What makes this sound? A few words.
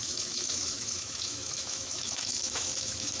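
frying food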